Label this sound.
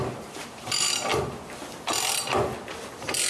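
ratchet wrench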